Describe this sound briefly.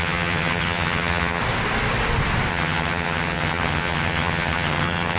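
Heavy typhoon rain pouring steadily onto a street and parked cars, driven by strong wind, with a low rumble underneath.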